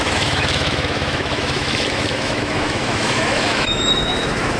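A small engine running steadily with a fast, even low throb.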